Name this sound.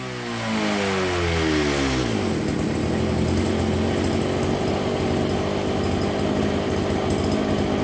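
brush cutter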